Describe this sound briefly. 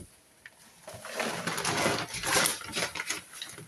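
Plastic vacuum-sealer bag crinkling and fresh parsley rustling as handfuls are pushed into the bag, with a few sharp clicks.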